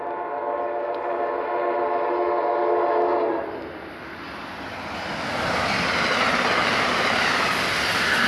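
Amtrak Keystone push-pull train's horn sounding one long blast of several tones at once for about four seconds as it approaches at speed, then the loud rushing noise of the train racing through the station.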